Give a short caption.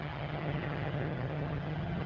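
Wind buffeting the microphone: a low, gusty rumble that swells and fades.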